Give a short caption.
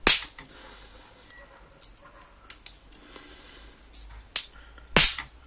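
High-voltage sparks from a homemade capacitor-and-diode voltage multiplier, run off 220 V mains, snapping across to a screwdriver tip at the bare output wires.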